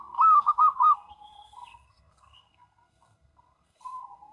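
Zebra dove (perkutut) cooing loudly. A soft lead-in note is followed about half a second in by a quick rolling run of four strong notes. The next phrase starts near the end.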